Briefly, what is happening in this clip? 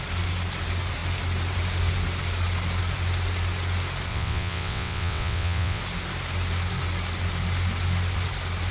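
Steady rain hiss over a loud, uneven low rumble from wind buffeting the phone's microphone during a storm.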